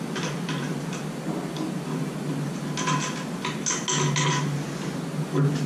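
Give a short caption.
Small metallic clicks and taps of an Allen key and bolts being worked into the aluminium extrusion frame of a 3D printer, scattered through.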